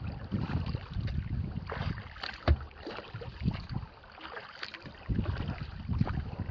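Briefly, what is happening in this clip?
Water splashing and lapping against a plastic kayak hull as it is paddled, many small splashes throughout.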